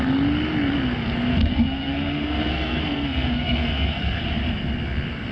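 Motorcycle engine running at speed, its pitch rising and falling a little, under heavy wind noise on the bike-mounted camera's microphone.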